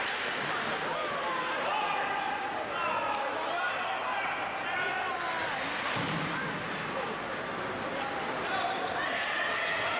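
Shouts and calls from players and spectators in an indoor ice hockey rink, with a few knocks and thuds from sticks, puck and boards.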